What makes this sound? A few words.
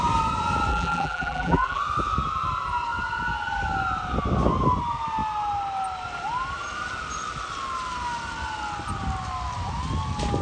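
fire engine siren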